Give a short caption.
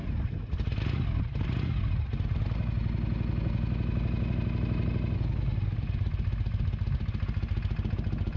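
Harley-Davidson Shovelhead FLH's air-cooled V-twin engine running loud and steady, its pitch rising and falling a few times as the throttle changes.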